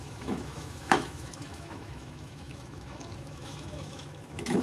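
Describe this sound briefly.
A spoon stirring sliced taro root (arvi) in sizzling masala in a steel pot, scraping and knocking against the pot now and then over a steady sizzle.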